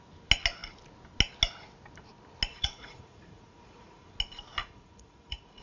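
Kitchen knife slicing bananas over a bowl: a string of short, sharp metallic clinks, many in pairs, spaced irregularly.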